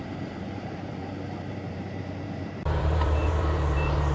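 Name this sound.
combine harvester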